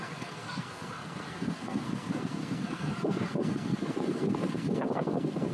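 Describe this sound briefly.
Armoured police vehicle driving past close by, its engine running.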